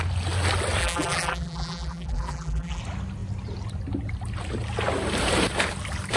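Small waves lapping on a pebble shore, with wind rumbling on the microphone. Near the end come splashing footsteps wading through shallow water.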